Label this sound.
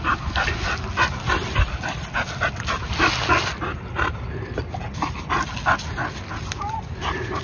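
dog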